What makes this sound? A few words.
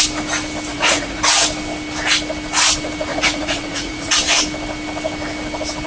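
fountain pen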